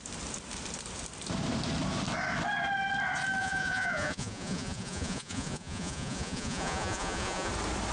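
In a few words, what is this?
rooster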